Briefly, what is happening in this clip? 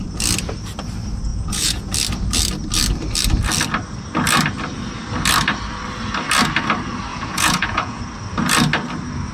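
Hand ratchet clicking as a hose clamp on a truck's intercooler boot is tightened down.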